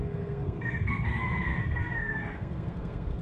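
A rooster crowing once, a drawn-out call lasting nearly two seconds that falls slightly at the end, over a steady low rumble.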